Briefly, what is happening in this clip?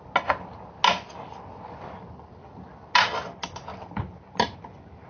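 Long metal spoon clinking and scraping irregularly against the sides of a metal pressure cooker pot while raw mutton, onions, tomatoes and spices are stirred together.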